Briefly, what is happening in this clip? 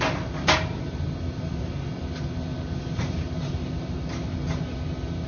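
Steady low machinery hum with scattered sharp clinks and knocks of hand tools on the parts of a mixer being cleaned.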